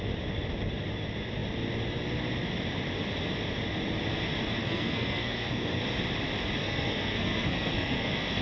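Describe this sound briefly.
Wind rushing over an action camera's microphone while riding at road speed.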